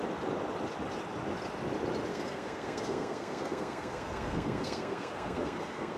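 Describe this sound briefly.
Boeing 777-300ER's two GE90-115B turbofans at takeoff thrust during the takeoff roll: a steady, dense noise with no let-up, heaviest in the low-middle range, with a few faint ticks high above it.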